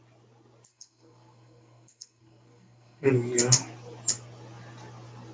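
Light clicks of a computer mouse and keyboard: two soft pairs of clicks, then louder clicks about three and a half seconds in.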